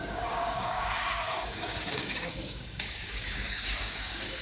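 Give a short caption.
750 W fiber laser cutting machine cutting thin stainless steel sheet.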